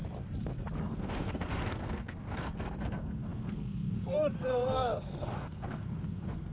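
Wind buffeting the camera microphone on an exposed ridge, a steady low rumble with gusty rustling, broken by a short call from a man's voice about four seconds in.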